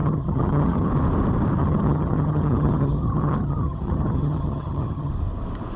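Snowboard sliding and carving over packed snow, a steady rushing scrape, with wind buffeting the microphone from the speed of the ride.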